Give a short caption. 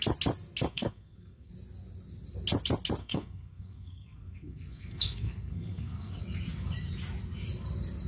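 Male blue-crowned hanging parrot (serindit) calling: bursts of rapid, shrill, high-pitched chirps, several notes each, repeated with short pauses between. It is a male's call to a female.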